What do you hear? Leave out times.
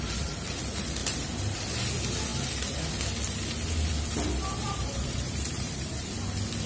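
Sliced onions and chopped green chillies sizzling steadily in hot oil in a nonstick pan, stirred with a silicone spatula, with a few light knocks of the spatula against the pan.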